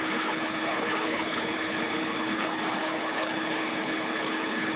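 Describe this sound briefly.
Caterpillar 330C excavator running steadily with a constant droning tone while its demolition pincers crush a concrete bridge footing, with scattered sharp cracks and crunches of breaking concrete.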